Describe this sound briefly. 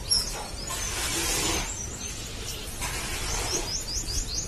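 Small birds chirping.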